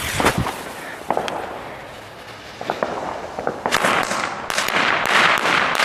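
A Weco Knallfrosch (folded jumping-jack firecracker) is lit: its fuse hisses briefly. About two and a half seconds in, it goes off in a rapid string of about ten sharp bangs over crackling sparks, lasting some three seconds.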